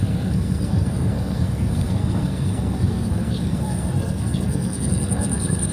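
Steady low hum of a distant motor, with a faint, thin, high pulsing tone over it.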